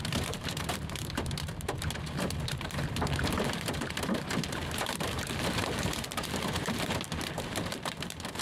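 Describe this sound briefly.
Nickel-size hail and heavy rain pelting a car's roof and windshield, heard from inside the car as a dense, loud rattle of hits.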